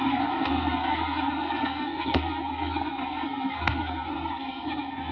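Sonalika DI-50 RX tractor's diesel engine running steadily under load while it drives a rotary tiller through the soil, growing slightly fainter as it moves off. A few sharp clicks stand out over the drone.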